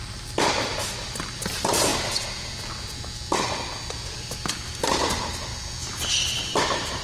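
Tennis rally on an indoor hard court: a ball struck by rackets and bouncing, sharp pops every second or so, each echoing in the large hall.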